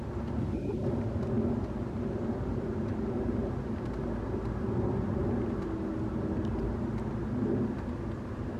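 A Boeing 747-400 four-engine jet airliner passing high overhead, heard as a steady low rumble from its engines.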